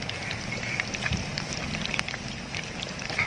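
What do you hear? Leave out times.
Chicken pieces in an oat coating deep-frying in hot oil: a steady sizzle dotted with many small pops and crackles.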